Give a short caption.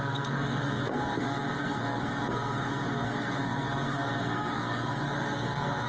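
Old ignition transformer humming steadily while energized.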